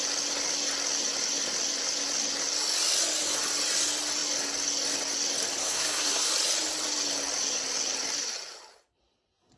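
Electric hand blender with a whisk attachment running steadily as it whips cream in a steel pot, a constant motor hum with a hissing whir over it. It is switched off about eight seconds in.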